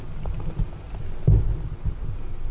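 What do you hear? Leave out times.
Small animals calling from a cattail marsh.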